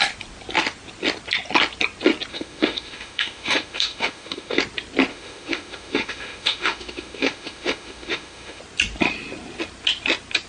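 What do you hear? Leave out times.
Crisp crunching as firm, unripe baby mango slices are bitten and chewed close up.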